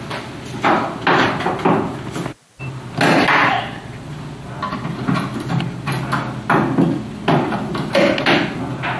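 Irregular knocks and clunks of metal parts being handled and test-fitted by hand in a car's footwell, with a pair of louder knocks about three seconds in.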